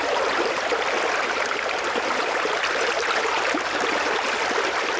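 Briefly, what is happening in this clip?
Shallow stream running steadily, water rippling around the legs of a person standing in it.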